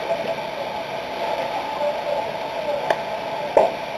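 Ambient sound of an amateur baseball game: a steady background of faint, distant players' voices with a few sharp clicks, the loudest a little before the end.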